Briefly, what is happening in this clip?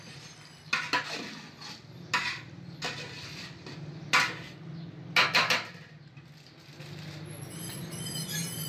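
A long metal ladle scraping and knocking against a large aluminium cooking pot as chicken is stirred.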